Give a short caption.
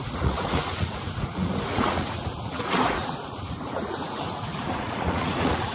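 Small waves washing up on a sandy shore, with wind buffeting the microphone.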